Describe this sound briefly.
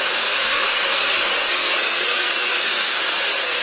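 Soocas A1 (Nova) high-speed hair dryer running steadily, a smooth rushing of air with a faint high whine in it.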